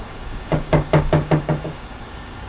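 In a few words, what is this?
knocking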